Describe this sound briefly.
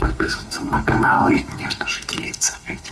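A man speaking in a whisper, in short phrases with brief pauses.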